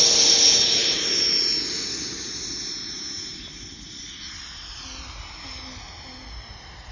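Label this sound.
ducted fan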